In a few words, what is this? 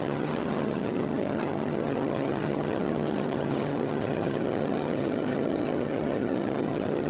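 freight train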